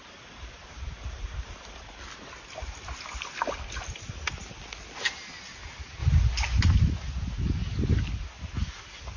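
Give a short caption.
A lure being cast and reeled in from a riverbank, with a few short sharp clicks and some water sloshing. Uneven low rumbling gusts and handling noise sit under it.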